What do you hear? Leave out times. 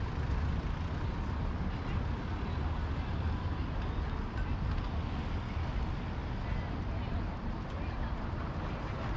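Busy city street ambience: a steady low rumble of road traffic with the chatter of passers-by.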